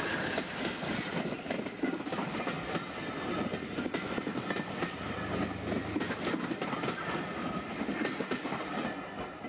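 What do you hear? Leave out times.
Steam-hauled train of Mk1 coaches passing close by.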